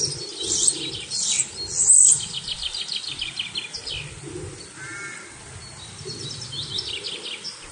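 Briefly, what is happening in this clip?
Several songbirds singing in a morning chorus: overlapping trills, twitters and sharp high chirps.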